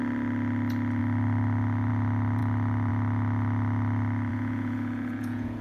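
A bare 4-inch subwoofer driver playing a steady low test tone with many overtones, driven hard for an excursion test. The tone fades over the last second or so and stops just before the end.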